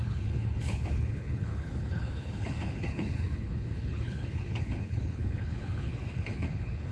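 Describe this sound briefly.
Double-stack intermodal freight train's well cars rolling past: a steady, loud rumble of steel wheels on rail, with faint high wheel squeals now and then.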